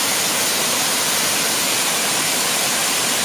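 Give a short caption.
Waterfall cascading down steep rock, a steady, even rush of falling and splashing water.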